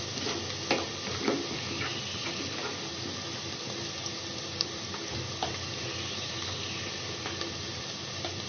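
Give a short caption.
Sliced onions frying in hot oil in an aluminium pot.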